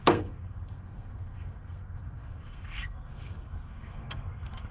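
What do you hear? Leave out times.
Sharp knocks and clicks of hand tools and wood being handled while a hanger bolt is turned into a wooden table leg.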